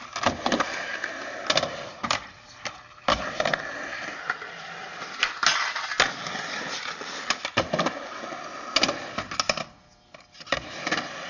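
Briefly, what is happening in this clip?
Skateboard wheels rolling on smooth concrete, with frequent sharp clacks of the board popping, landing and striking the ground and obstacles.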